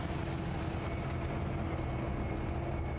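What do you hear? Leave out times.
Large Claas farm tractors' diesel engines running steadily as they pull cultivators and a seed drill through the soil.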